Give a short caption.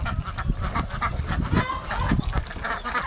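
A flock of domestic ducks quacking and calling, with chickens among them.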